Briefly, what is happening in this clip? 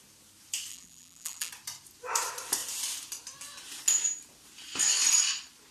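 Scattered scuffs, clicks and light metallic clinks of a greyhound moving about on a tiled floor, its leash dragging and rattling.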